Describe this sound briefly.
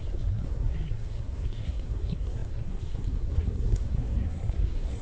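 Outdoor park ambience: a steady low rumble.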